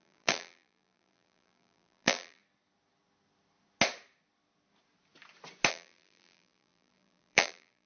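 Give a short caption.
High-voltage capacitor bank discharging through a spark gap into water in a plastic cup (electrohydraulic shock), giving sharp cracks like cap-gun shots.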